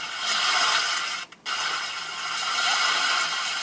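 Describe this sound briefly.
A steady hissing noise, like static.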